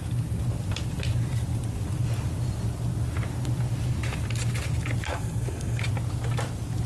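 A taco seasoning packet rustling and clicking faintly as it is shaken and tapped to sprinkle seasoning, over a steady low hum.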